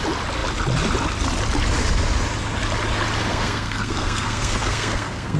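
Outboard motor on a small aluminium boat idling steadily, a low hum, over a hiss of wind and lapping water.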